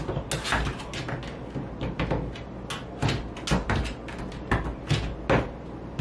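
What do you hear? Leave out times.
Empty collapsible dog bowls knocked, pushed and tipped against the laminate floor and each other by a hungry border collie: an irregular run of clacks and knocks.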